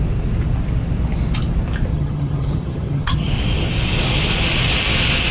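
A few small clicks, then, about three and a half seconds in, a tube-style e-cigarette starts to hiss steadily as it is drawn on: air pulled through the heated atomizer.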